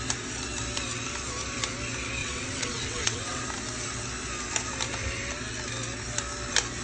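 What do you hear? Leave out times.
Electric pepper grinder running, a steady small-motor whine that wavers slightly in pitch, with scattered sharp clicks as it grinds black pepper.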